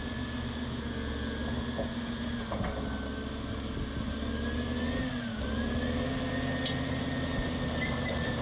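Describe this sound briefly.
Caterpillar D6R crawler dozer's diesel engine running as the dozer moves and turns, with a steady high whine above the engine note.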